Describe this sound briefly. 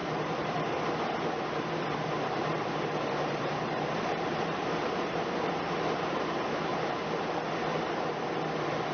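Excavator diesel engines and hydraulics running under load, a steady, even drone.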